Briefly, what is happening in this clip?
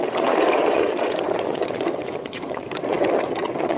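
Plastic toy garbage truck's wheels rolling and crunching over dirt and grit on pavement.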